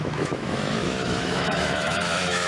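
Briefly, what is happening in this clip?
Motocross dirt bike engines revving on the track, their pitch rising and falling with the throttle.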